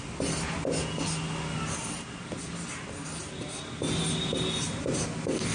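Marker pen writing on a whiteboard: soft, scattered ticks and strokes of the tip as letters are written, with a faint hum underneath.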